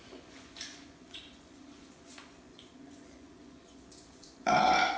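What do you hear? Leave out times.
Table eating sounds from a fried-chicken meal: clicks and crackles of chicken being pulled apart and eaten, with plastic spoons and containers tapping.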